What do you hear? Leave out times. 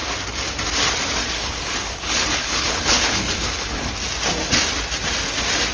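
Havanese puppies scampering about on a tile floor and puppy pads.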